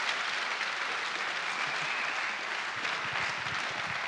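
Audience applauding, a steady spell of clapping.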